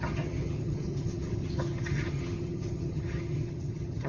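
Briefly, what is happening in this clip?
A hand pressing and turning a cheese-filled phyllo roll in breadcrumbs on a ceramic plate, with a few scattered light clicks against the plate, over a steady sizzle of oil frying in a pan.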